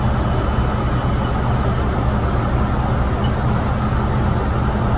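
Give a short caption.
Fire engines' diesel engines running steadily with a constant low rumble, driving the pumps that feed the charged hose lines.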